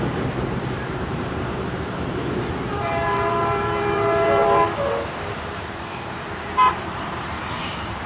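Horn of an approaching ALCo WDG 3A diesel locomotive, sounded once for about two seconds, distant, a several-note chord ending with a brief lower note. Steady background noise throughout, with a short sharp chirp about six and a half seconds in and two more near the end.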